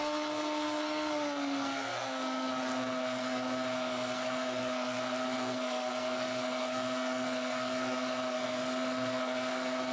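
Lionel No. 97 coal elevator's motor running steadily and driving the conveyor that carries coal up to the hopper: a steady hum over a constant gritty mechanical noise, the hum dropping slightly in pitch about one and a half seconds in.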